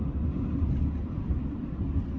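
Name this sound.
car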